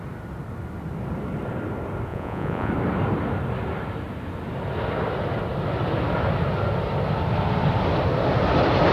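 Airbus A330-243 airliner on final approach, its Rolls-Royce Trent 700 turbofans rumbling and growing steadily louder as it nears, with a faint steady whine over the rumble.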